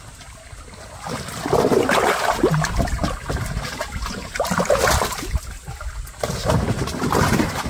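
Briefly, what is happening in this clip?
Hands splashing in shallow water while catching fish by hand, in several irregular bursts, with quieter trickling water between them.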